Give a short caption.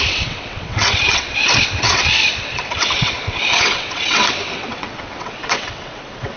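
Scattered small knocks and clicks of hands working at the metal frame and fittings of a solar panel mounted on a wooden post, with birds calling in the background.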